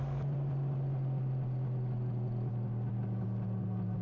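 Turbocharged 363 cubic-inch stroker small-block Ford V8 of a Fox-body Mustang running at a steady, moderate speed, heard from inside the car's cabin just after a quarter-mile drag pass.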